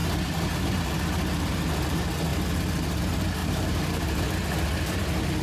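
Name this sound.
car engine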